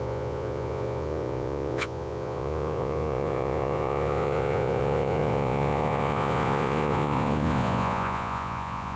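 Two V8s at full throttle, the supercharged 5.4-litre of a 2004 Ford SVT Lightning pickup and the 6.0-litre LS2 of a 2006 Pontiac GTO, racing side by side toward the listener with the engine note climbing steadily. About seven seconds in they pass close by, loudest at that point, and the pitch drops sharply as they pull away.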